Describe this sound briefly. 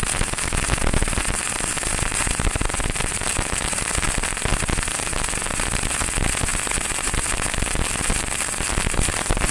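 MIG welding arc crackling steadily and without a break as a bead is run on 2 cm thick steel plate.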